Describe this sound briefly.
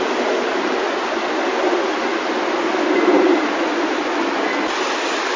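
Steady rushing of a fast-flowing river.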